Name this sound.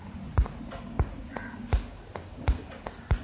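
clicking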